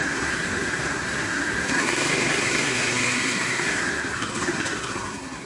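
The Briggs & Stratton 675 series 190cc engine on a Craftsman walk-behind trimmer running. Its speed rises a little about one and a half seconds in, as the newly fitted throttle control is worked, then the engine winds down and stops near the end.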